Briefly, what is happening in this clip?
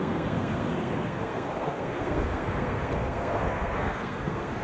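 Whitewater rapids rushing steadily around an inflatable raft running the rapid.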